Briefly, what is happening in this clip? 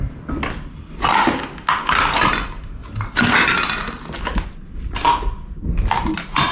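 Footsteps crunching and scraping over rubble, flaking plaster and broken glass on a littered floor, with irregular clinks and clatters of debris underfoot.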